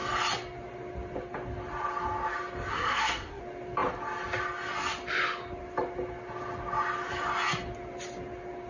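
Repeated short scraping strokes of a small hand tool cutting along the edge of a dark hardwood seat, about five strokes with pauses between them, faceting the underside bevel. A couple of sharp clicks come between strokes, the louder one near the middle.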